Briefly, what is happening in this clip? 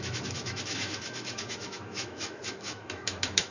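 Metal spoon scraping rapidly round a fine mesh sieve, pushing ragi flour through.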